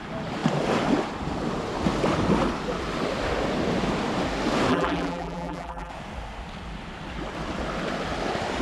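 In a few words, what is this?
sea waves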